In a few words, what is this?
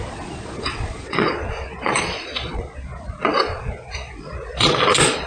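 tweezers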